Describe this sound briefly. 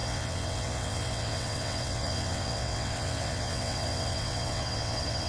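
LS MT125 subcompact tractor's three-cylinder diesel engine running steadily while its front loader works dirt, with a thin, steady high whine over the engine.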